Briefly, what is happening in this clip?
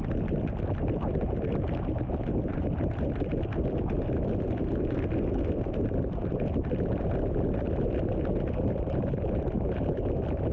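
Steady road noise of a car driving on a rain-soaked road, with tyre hiss on the wet surface and wind rumbling on the microphone.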